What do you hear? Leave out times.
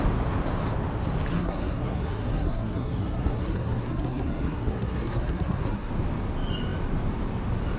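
Steady low rumble of nearby street traffic.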